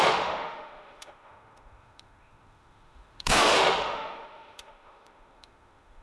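Two shots from a Smith & Wesson Governor revolver firing 250-grain lead .45 Long Colt Cowboy Action loads, about three and a half seconds apart. Each is a sharp report followed by a tail that fades over about a second.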